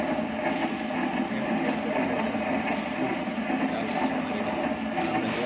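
Pan-type detergent powder mixer running steadily, its motor-driven paddles churning damp powder round the steel pan.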